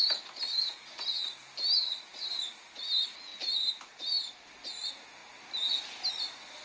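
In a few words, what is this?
duckling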